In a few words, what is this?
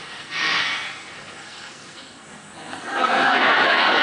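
audience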